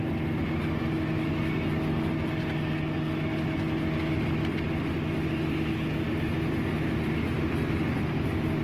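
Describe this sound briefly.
Kubota DC-35 rice combine harvester running steadily, its diesel engine and threshing machinery droning.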